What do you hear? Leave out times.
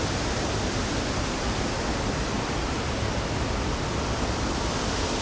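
Waterfall pouring steadily, a loud, even rush of falling water.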